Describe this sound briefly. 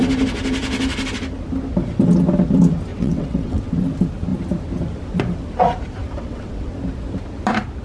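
Kitchen faucet running into a stainless steel sink as seeds in a green plastic sprouting tray are rinsed and the water drains through the tray. The tap runs in three spells.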